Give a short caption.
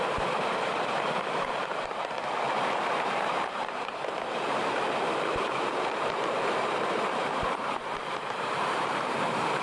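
Miniature steam tank locomotive 5806 and its train pulling away and running along the track, heard from on board.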